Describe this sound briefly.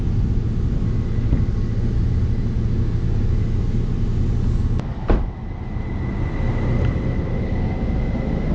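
Truck engine running with a steady low rumble.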